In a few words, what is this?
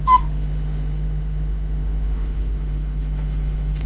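electrical hum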